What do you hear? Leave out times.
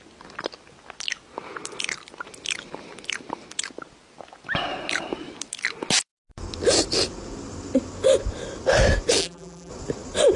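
A dog chewing and licking noisily at its paws: a run of small, quick clicks and crunches.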